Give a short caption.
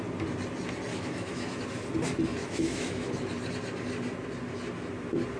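Marker writing on a whiteboard: a run of short, faint strokes.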